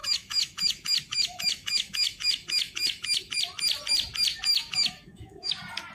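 Caged prinia (ciblek) in breeding condition calling: a fast, even series of sharp, high, repeated notes at about five a second, stopping about five seconds in. A short jumbled twitter follows near the end.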